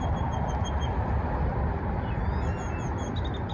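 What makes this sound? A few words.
wind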